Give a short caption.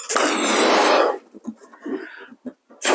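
A balloon being blown up by mouth: two long, hard breaths blown into it.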